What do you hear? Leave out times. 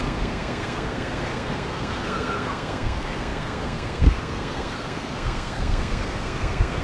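Ocean surf washing steadily onto the beach, with wind buffeting the microphone in a few low thumps.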